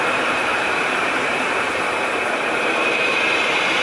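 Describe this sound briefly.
Rear-loader garbage truck running close by.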